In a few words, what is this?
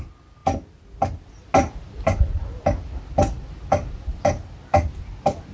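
wooden pole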